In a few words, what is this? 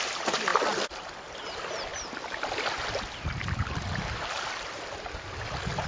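wind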